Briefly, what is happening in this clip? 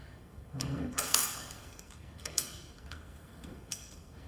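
Small metal parts clinking as nuts are handled and started back onto the drill press's quill return-spring housing.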